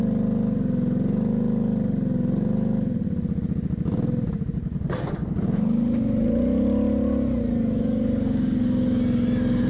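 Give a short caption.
Kawasaki KFX 700 V-Force quad's V-twin engine running under load with the throttle worked on and off. The engine pitch rises and falls repeatedly, with several sharp drops and pick-ups.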